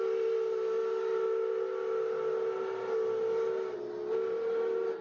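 Steam locomotive whistle sounding one long blast of two notes together. It dips slightly in pitch for a moment about three and a half seconds in, then cuts off just before the end.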